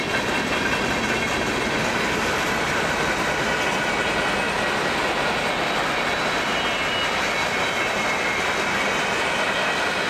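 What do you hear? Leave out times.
Freight train cars rolling past at speed: a steady rumble and clatter of steel wheels on rail, with thin high-pitched wheel squeal coming and going.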